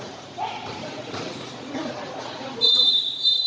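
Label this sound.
whistle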